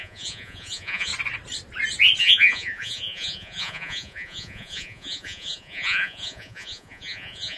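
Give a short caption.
Red-whiskered bulbuls chirping at the nest while the parents feed their nestlings.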